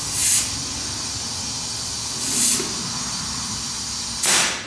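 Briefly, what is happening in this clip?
Compressed air hissing steadily through an air-hose chuck into a tractor rear tire as it is inflated to about 10 PSI to seat the bead.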